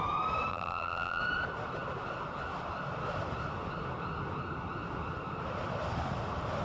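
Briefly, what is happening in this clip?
Emergency-vehicle siren wailing, its pitch slowly rising and falling in long sweeps two and a half times.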